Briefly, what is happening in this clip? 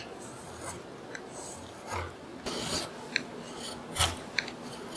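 Curved carving gouge slicing into beech by hand: short, crisp scraping cuts at an irregular pace as each shaving peels off.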